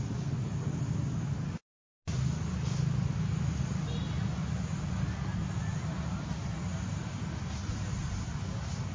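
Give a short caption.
Steady outdoor background noise, a continuous low rumble with hiss, with no clear animal calls standing out.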